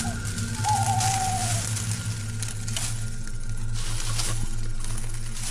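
Crackling, rustling noise with scattered sharp clicks.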